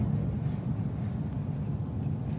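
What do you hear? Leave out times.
Colored pencil lightly shading on sketchbook paper: soft, quick scratching strokes over a low steady hum.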